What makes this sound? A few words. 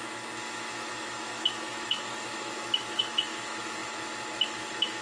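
radiation counter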